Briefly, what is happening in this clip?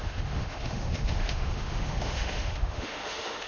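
Wind rushing over the microphone of a camera on a moving bicycle.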